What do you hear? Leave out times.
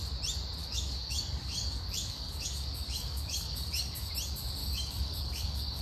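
Outdoor insect and bird chorus.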